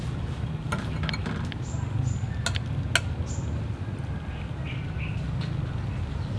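A metal spoon clinks and scrapes against a plate and bowl several times as someone eats, the sharpest click about three seconds in. Short bird chirps sound in the background.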